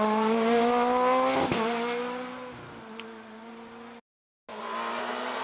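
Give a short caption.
Peugeot 207 S2000 rally cars' naturally aspirated two-litre four-cylinder engines revving hard and shifting up and down through the gears as they pass at speed, pitch repeatedly climbing and dropping. Three separate pass-bys, cut apart by two brief gaps of silence.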